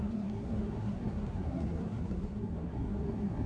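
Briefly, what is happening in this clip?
Steady in-cabin driving noise of a BMW 6 Series Gran Turismo cruising at constant speed: a low engine hum and road rumble.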